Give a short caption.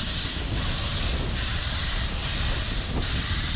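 Steam locomotive working.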